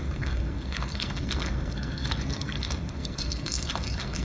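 Capuchin monkey chewing and biting on a chicken drumstick: faint, irregular little clicks and smacks of eating.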